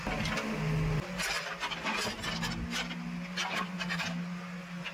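Escorts Digmax backhoe loader's diesel engine running steadily while its bucket scrapes and clatters through a heap of earth and stones, in two bursts about a second in and again around three and a half seconds in.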